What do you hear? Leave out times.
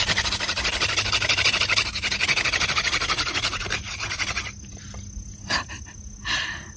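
Hand-drill friction fire: a dry sunflower-stalk spindle spun between the palms, grinding into a woody conch bracket fungus (Fomitopsis ochracea) hearth with a steady rasping rub.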